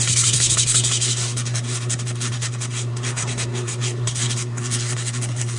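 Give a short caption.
L'emouchet twin-tip marker nib stroking and scratching across paper while colouring in.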